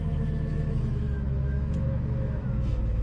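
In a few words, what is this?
wheel loader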